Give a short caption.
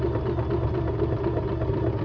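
Small electric sewing machine running steadily, stitching through a quilted pad.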